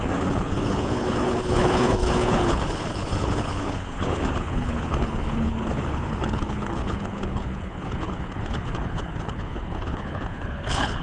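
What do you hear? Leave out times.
Onboard sound of a radio-controlled model aeroplane in flight: a steady rush of wind and engine noise, with the engine's note drifting slightly in pitch.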